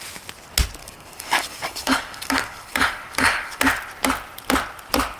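Wood being chopped or struck with a tool: a single blow about half a second in, then a steady run of about ten sharp blows, roughly two a second.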